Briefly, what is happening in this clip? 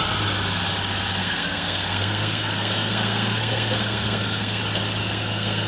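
Diesel engine of a wheel loader running, its speed rising and falling as it works under load.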